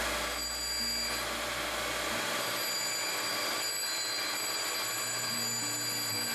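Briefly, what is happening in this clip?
Grinding wheel running against the tip of a single-flute 82-degree countersink as it is reground, a steady grinding sound with several high ringing tones held over it.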